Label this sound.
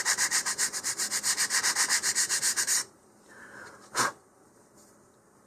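sanding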